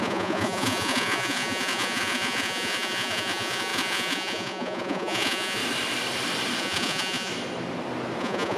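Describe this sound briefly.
TRA EMU800 series electric multiple unit standing at the platform, its onboard equipment humming steadily.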